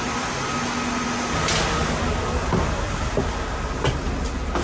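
A bus engine running with a low rumble that grows heavier about two seconds in, with four sharp knocks or rattles spread over the following seconds.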